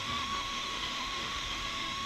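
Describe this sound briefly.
Instant Pot electric pressure cooker venting steam through its release valve in a quick release, dumping the pressure from the pot: a steady hiss with a whistling tone that slowly falls in pitch.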